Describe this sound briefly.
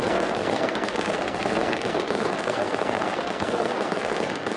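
Consumer fireworks going off.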